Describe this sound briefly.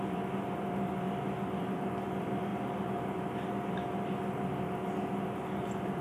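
A steady machine hum with a few constant tones over a hiss, with a few faint light clicks.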